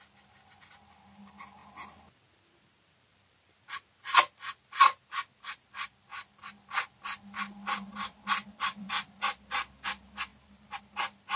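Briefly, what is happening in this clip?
Cotton bud wetted with enamel thinner scrubbing back and forth over a ridged, gloss-varnished plastic model part to lift enamel wash.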